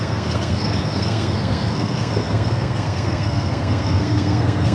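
Steady low rumble of background vehicle or machinery noise, with a faint high-pitched whine that comes and goes.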